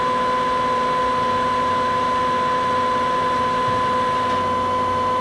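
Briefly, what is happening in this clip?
Star SV-32 CNC Swiss-type lathe running: a steady machine hum with a constant high whine.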